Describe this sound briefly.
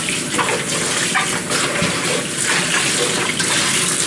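Kitchen tap running steadily into a stainless steel sink while a plastic bowl is rinsed and rubbed under it, with a few knocks.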